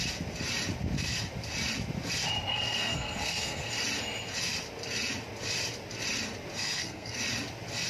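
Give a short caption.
Rope running back and forth over an overhead exercise pulley as its two handles are pulled alternately up and down.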